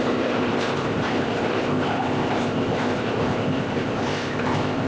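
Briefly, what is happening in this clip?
Moving passenger train heard from on board: the steady rumble and rattle of the cars running on the track, with wheels clicking over rail joints and a faint steady whine underneath.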